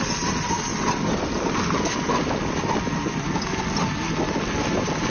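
Steady rumble of an open-sided vehicle driving along an unpaved dirt road, heard from on board.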